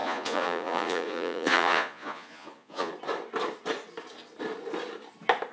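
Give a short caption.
A boxer puppy shoving a cereal bowl across a kitchen floor with its nose: the bowl scrapes along the floor and clatters, with many short knocks as it hits the stove and cabinets.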